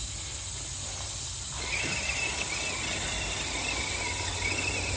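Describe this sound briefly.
Rural outdoor ambience.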